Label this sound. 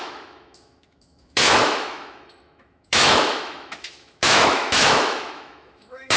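gunshot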